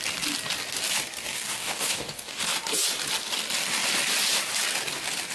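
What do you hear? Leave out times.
Wrapping paper crinkling and rustling in a dense, crackly run as a Christmas present is handled and unwrapped.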